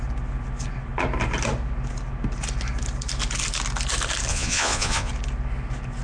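Hockey card pack being opened and its cards handled: a couple of sharp clicks, then a quick run of wrapper crinkling and card clicks, busiest in the middle.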